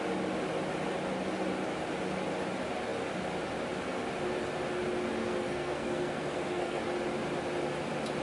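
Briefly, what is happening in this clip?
Cabin noise of a Proterra ZX5 battery-electric transit bus on the move: steady road and tyre noise under several steady whines from the electric drive and ventilation.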